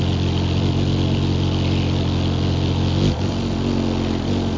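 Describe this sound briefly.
Wings of a hovering Anna's hummingbird humming close by, a steady low buzz that wavers briefly a few times.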